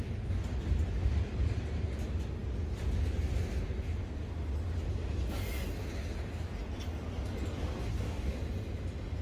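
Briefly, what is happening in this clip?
Double-stack container cars of a long freight train rolling past with a steady heavy rumble and clatter of steel wheels on the rails.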